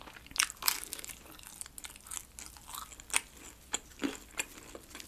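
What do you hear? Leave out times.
Close-miked chewing of a thin black-rice-dough pizza's crust edge: crisp crunches and small wet chewing clicks throughout.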